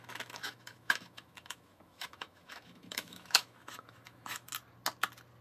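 Scissors snipping through a thin plastic candy-kit tray: a string of irregular sharp clicks and snips, the loudest about three seconds in.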